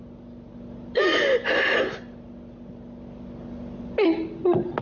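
A woman sobbing: two breathy sobs about half a second in, then another sob and a few short catches of breath near the end.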